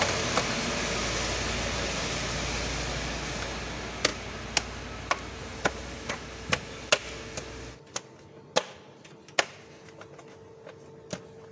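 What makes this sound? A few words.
engine cover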